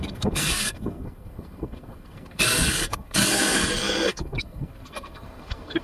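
Small model aircraft engine being turned over by hand at the propeller: scattered clicks, then two short rough hissing bursts around the middle, each under a second long.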